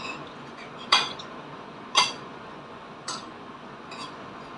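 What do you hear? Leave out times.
Metal spoon and fork clinking and scraping against a plate of fried rice: a few sharp clinks.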